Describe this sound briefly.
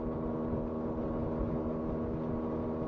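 A small boat's outboard motor running at a steady cruising speed, with the rush of the hull through the water.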